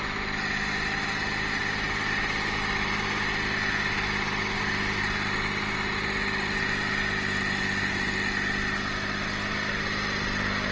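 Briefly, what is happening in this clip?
Turbocharged Ursus tractor's diesel engine running steadily under heavy load while pulling a plough.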